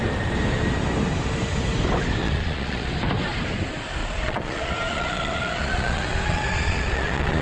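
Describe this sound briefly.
Go-kart heard from on board, its motor climbing in pitch as it accelerates and dropping as it slows for corners, again and again, over a steady rush of tyre and track noise.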